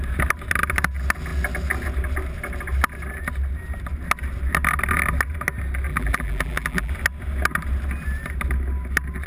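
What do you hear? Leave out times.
Airflow rushing and buffeting over the microphone of a camera mounted on a hang glider in flight. It makes a steady low rumble with swelling gusts and frequent sharp clicks.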